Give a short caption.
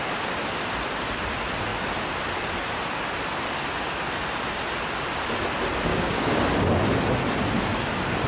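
Steady rain falling.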